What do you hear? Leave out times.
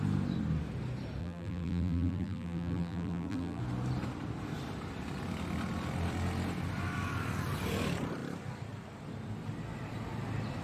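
Road traffic on a rain-wet street: motor vehicles' engines running and passing under a steady rumble.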